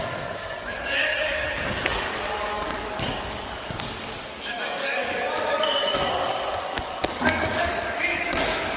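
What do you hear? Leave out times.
Indoor futsal match in a large sports hall: players' indistinct shouts and calls to each other, with the ball thudding as it is kicked and bounced on the hard floor, all echoing in the hall.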